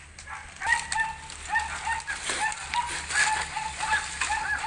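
A bird calling in a quick series of short, slightly falling notes, about three a second, starting about a second in, over rustling and knocks in dry grass.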